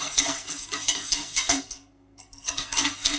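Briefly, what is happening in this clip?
A wire whisk beating a milk and cream mixture in a stainless steel saucepan, the wires scraping and clinking rapidly against the pan.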